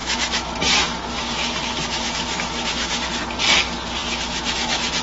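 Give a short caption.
Gloved hands rubbing butter into flour in a wooden bowl, the rubbing-in stage of scone dough: a steady soft rubbing and rustling of the crumbly mixture.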